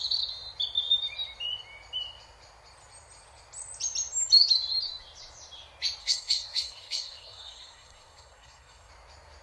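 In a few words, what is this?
zebra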